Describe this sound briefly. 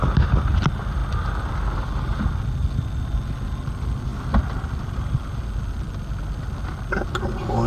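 Low steady rumble of a car idling, heard from inside the cabin.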